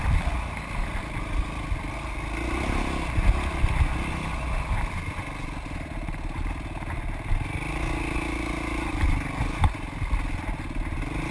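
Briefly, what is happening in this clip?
Dirt bike engine revving up and down again and again as the bike is ridden hard over rough trail. A few sharp knocks and rattles come from the bike hitting bumps.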